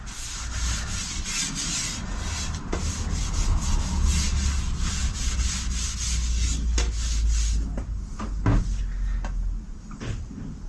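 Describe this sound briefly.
A cloth rag rubbing oil into a solid cherry canoe paddle blade, a steady scrubbing hiss.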